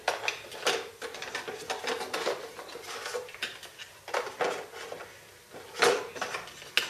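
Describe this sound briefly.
Clicks, clinks and rubbing of small metal and plastic parts as the retractable landing-gear linkage of a model jet is worked by hand with a small tool.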